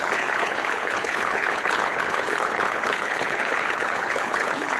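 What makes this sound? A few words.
applause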